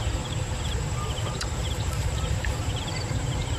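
Open-field ambience: a low wind rumble on the microphone, a steady thin high insect whine, and small chirps repeating every so often. Two or three sharp clicks stand out, one about a second in.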